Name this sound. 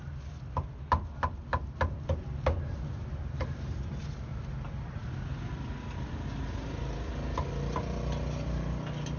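cleaver chopping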